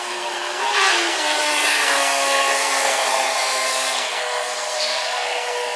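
Radio-controlled model boat motors running at speed, a high whine whose pitch steps up and down as the throttle changes, over a rushing hiss that grows louder about half a second in.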